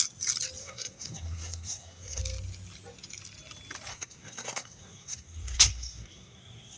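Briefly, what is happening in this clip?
Hand pruning shears snipping through grapevine canes: a few sharp clicks.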